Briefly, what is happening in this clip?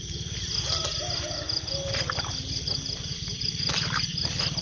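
Night chorus of insects and frogs in wet fields: a high, fast-pulsing trill that swells and fades, over a steady low background rumble, with scattered sharp clicks and knocks.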